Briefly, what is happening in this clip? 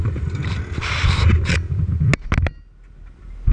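Handling noise from an action camera being moved about.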